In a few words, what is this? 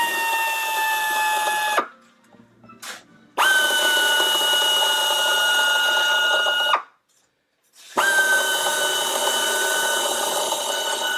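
air drill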